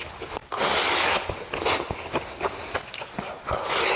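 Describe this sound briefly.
Close-miked eating sounds: fingers mixing rice and meat curry on a plate, and wet chewing and mouth clicks. There are many small clicks throughout.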